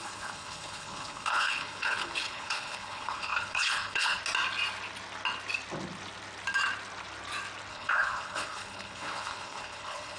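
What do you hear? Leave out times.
Onion-garlic masala frying in oil in a pan with a light steady sizzle, while ground poppy-seed paste is scraped out of a bowl into the pan and spread with a spatula.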